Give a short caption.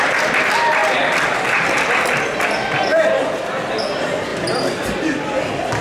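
Basketball game sounds in a gym: a ball dribbling on the hardwood, sneakers squeaking and voices shouting across the court.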